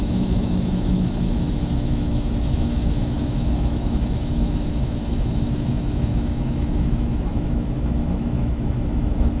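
A steady, high-pitched chorus of insects, fading out about seven and a half seconds in, over a low steady hum.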